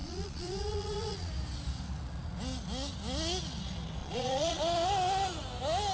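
Thunder Tiger EB4 RC buggy's small nitro engine revving up and down again and again as the buggy is driven hard, loudest a little past the middle.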